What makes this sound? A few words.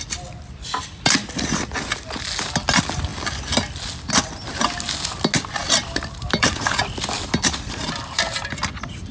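digging bar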